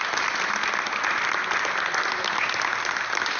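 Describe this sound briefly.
Audience applauding.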